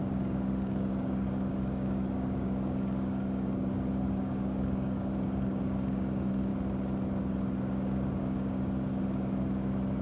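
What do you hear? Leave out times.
Beechcraft Bonanza A36's six-cylinder piston engine and three-blade propeller droning steadily, heard from inside the cabin, with several held low tones.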